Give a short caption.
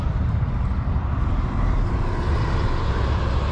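Steady low rumble of road traffic mixed with wind on the microphone.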